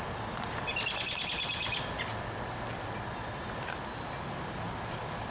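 Small birds calling: a rapid high trill about a second in, the loudest sound, then short high chirps that slide downward every couple of seconds, over a steady low background rumble.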